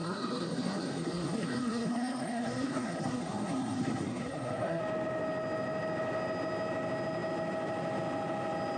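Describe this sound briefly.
Bell 206 JetRanger turbine helicopter heard from inside the cabin.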